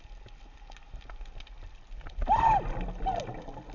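Underwater recording with muffled water noise: a low rumble and scattered faint clicks, as heard through a camera housing below the surface. About two and a half seconds in comes a brief muffled, wavering voice-like sound.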